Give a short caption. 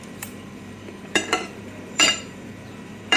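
Metal spoon clinking and scraping against a glass plate as rice is scooped up.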